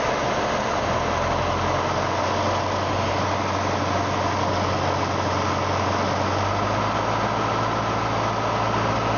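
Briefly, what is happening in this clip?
Beagle Pup light aircraft's piston engine and propeller running steadily, heard from inside the cabin with airflow noise, on the landing approach.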